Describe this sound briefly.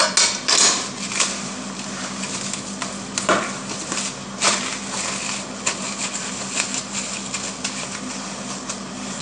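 Plastic cling film crinkling as it is wrapped around a ball of dough, with sharp clicks and knocks of hard objects against a granite countertop.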